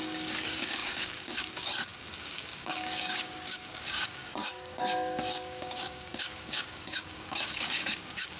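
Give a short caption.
A metal ladle stirs and taps chopped chilli and aromatics frying in oil in a metal wok.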